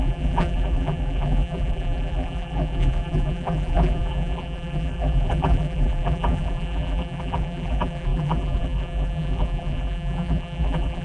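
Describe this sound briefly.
Passenger train running along the track, heard from inside the carriage: a steady low rumble with scattered knocks and clacks of the wheels and carriage, which bunch up several times.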